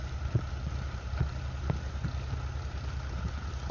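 Diesel engine idling steadily, with a few sharp knocks over it.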